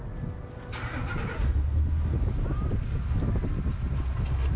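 A steady low rumble swells in about two seconds in and stays loud. Near the end there is a single sharp metallic click with a brief ring, as pliers work a brass fitting on the gas meter piping.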